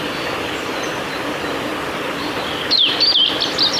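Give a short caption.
Male blue-and-white flycatcher (ōruri) singing.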